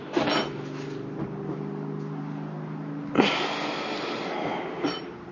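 A man lets out a long, heavy sigh about halfway through, a breathy rush lasting about a second and a half, over a steady low hum. A couple of sharp clicks come right at the start.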